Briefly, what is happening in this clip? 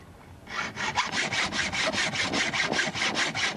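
Hand hacksaw cutting through a steel chain link clamped in a bench vise.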